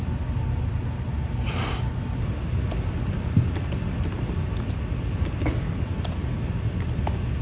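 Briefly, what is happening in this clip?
Typing on a laptop keyboard.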